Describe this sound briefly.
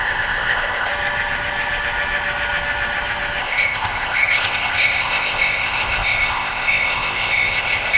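HO-scale EMD GP9 diesel locomotive model with its sound running: a steady diesel engine drone.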